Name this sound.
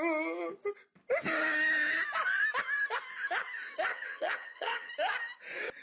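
laughter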